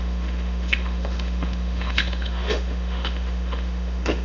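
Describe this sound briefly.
Someone chewing and eating, small soft clicks and crunches scattered irregularly, over a steady electrical hum that is the loudest thing throughout.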